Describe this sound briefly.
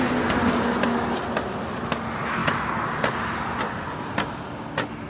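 Highway traffic passing close by.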